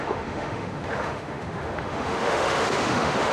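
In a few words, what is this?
wind and water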